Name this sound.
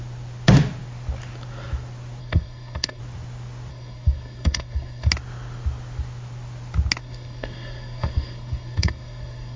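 keyboard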